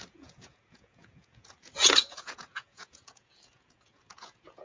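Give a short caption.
Photo trimming and paper handling: a paper trimmer's blade slid across a photo.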